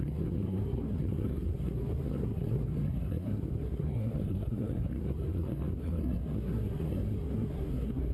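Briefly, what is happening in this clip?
Motorcycle cruising at a steady speed, heard from its windshield: a steady low rumble of engine and wind rush across the microphone, with no gear changes or revving.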